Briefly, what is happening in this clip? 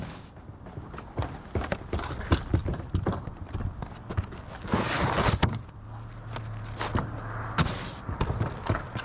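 Footsteps on a roof and asphalt shingles being handled: irregular knocks and thuds.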